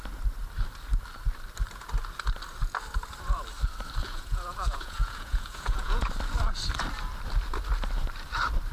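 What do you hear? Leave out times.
Mountain bike ridden over a rough forest trail, heard through a handlebar-mounted action camera: a constant low rumble with frequent sharp knocks and rattles as the bike and mount are jolted.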